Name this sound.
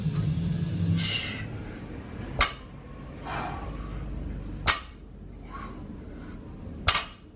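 barbell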